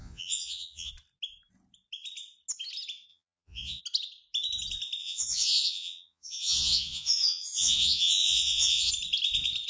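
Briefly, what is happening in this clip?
A mixed flock of male and female European goldfinches twittering.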